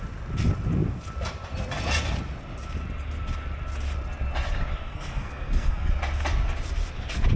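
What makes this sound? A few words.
backup alarm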